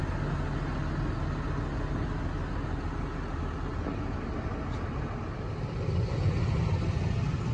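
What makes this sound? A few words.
tractor engine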